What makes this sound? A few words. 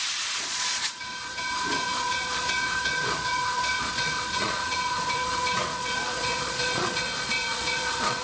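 steam locomotive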